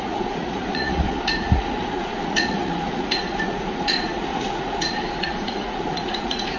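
A metal spoon clinking against a small glass bowl while stirring saffron into a little flavoured water: about a dozen light, irregular taps, each ringing briefly. Two dull knocks come about a second in.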